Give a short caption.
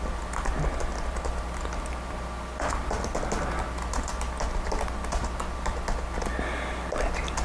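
Typing on a computer keyboard.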